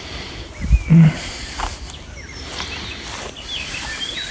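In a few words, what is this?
bird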